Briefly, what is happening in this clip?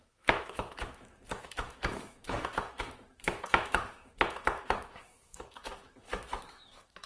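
Cooked chicken breast strips being chopped with a knife.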